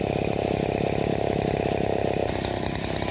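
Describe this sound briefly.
Stihl MS 382 two-stroke chainsaw running at high revs and sawing into a tree trunk.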